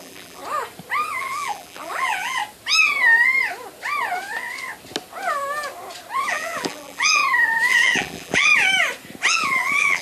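Newborn golden retriever puppies crying: a string of short, high whines and squeals that rise and fall in pitch, about one or two a second, several of them louder near the middle.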